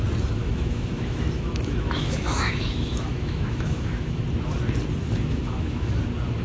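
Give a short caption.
Soft whispering over a low steady hum.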